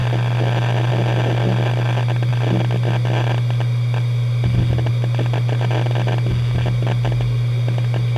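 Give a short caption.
Hitachi Deskstar 7K1000.C 500 GB 7200 rpm hard drive spinning with a steady hum.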